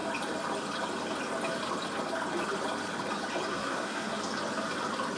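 Aquarium filter water running and splashing steadily, with small scattered drips or bubble pops.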